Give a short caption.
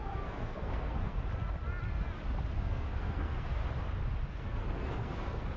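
Small waves washing and breaking on a sandy shore, with wind buffeting the microphone in a steady low rumble.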